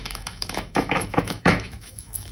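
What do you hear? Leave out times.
Cards being handled on a table.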